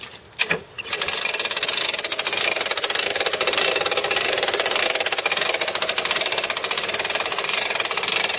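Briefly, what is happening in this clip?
Hand-crank ratchet winch on a homemade ballista clicking rapidly and continuously as it is cranked fast, winding the bowstring back against the torsion springs.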